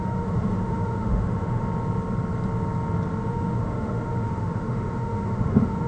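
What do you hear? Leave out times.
Steady droning hum with a few constant tones and a low rumble underneath, unchanging throughout.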